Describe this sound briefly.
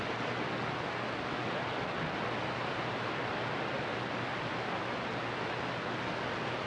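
CB radio receiver hissing with steady band static on an open channel, with no station coming through.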